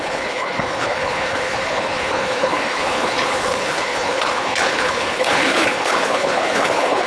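Skateboard wheels rolling on concrete, the rolling noise growing slowly louder, then the sharp cracks of the board popping and landing about four and a half and five and a half seconds in.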